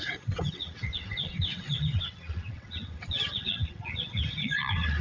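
Small birds chirping faintly in quick runs of short, falling chirps, with scattered soft low thumps.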